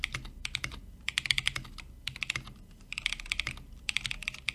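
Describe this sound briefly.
Typing on a Kiko's Lab KL-90 mechanical keyboard built from the FR4-plate kit, with Mint Holy Panda tactile switches, C3 V2 stabilizers lubed with 205g0 and KAT Milkshake keycaps.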